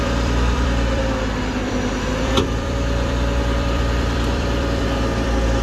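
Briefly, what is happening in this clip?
Diesel engines of heavy earthmoving machinery running.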